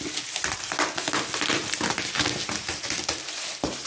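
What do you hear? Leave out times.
Plastic bubble-wrap packaging crinkling and tearing as it is cut open with scissors and pulled off a cardboard box.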